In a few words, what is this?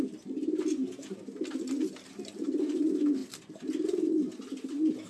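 pigeon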